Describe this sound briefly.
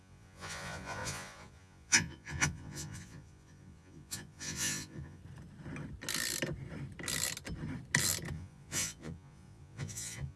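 Socket and ratchet wrench tightening the steering-column nut that holds an NRG steering-wheel hub: sharp metal clinks.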